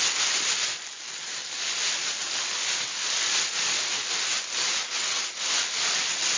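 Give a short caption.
Hands stirring and digging through a bed of small white foam beads.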